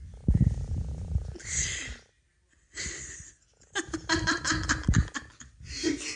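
A man laughing: breathy bursts of laughter, then a quick run of short laugh pulses about three and a half seconds in, and another breathy laugh near the end.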